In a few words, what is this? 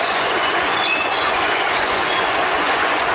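water and birds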